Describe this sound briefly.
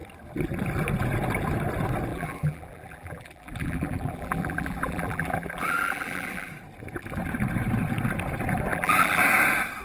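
Scuba breathing heard underwater.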